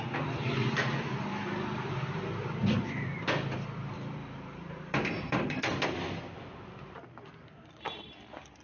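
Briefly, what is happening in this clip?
Sharp metallic clanks and knocks from a painted iron gate and its bolt being worked open.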